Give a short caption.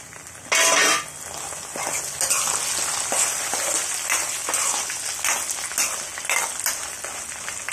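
Cashews and almonds frying in hot sesame oil with mustard seeds, cumin, lentils and dried red chillies, stirred with a spoon.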